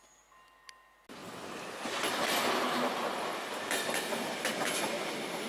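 A level-crossing warning signal rings faintly in repeated tones for about the first second. It is then cut off by a passenger train of a ČD class 854 diesel railcar set passing close by, its wheels clattering over the rail joints in pairs of clicks, one pair per bogie, four pairs in all.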